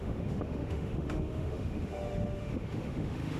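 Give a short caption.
Wind buffeting the microphone of a moving motorcycle, with its running engine and road noise underneath and scattered small clicks and rattles.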